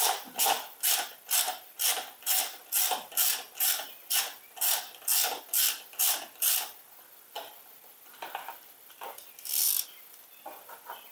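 Ratchet wrench clicking on its back-swings as a bolt is unscrewed, about two strokes a second for some seven seconds, then stopping; a few softer handling clicks follow, with one louder one near the end.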